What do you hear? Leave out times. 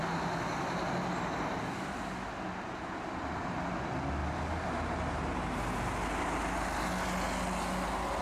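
Diesel engine of a fire engine running as it drives past and fades away. After a short lull, the diesel engines of two Scania fire engines start up loud and run steadily as they pull out of the station bays.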